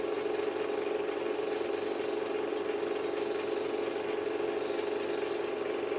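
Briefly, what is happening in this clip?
Projector running: a steady, even mechanical hum that does not change.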